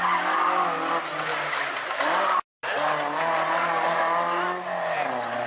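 Rally car engine revving hard, its pitch rising and falling through gear changes, with tyres squealing. The sound cuts out for a moment about halfway through.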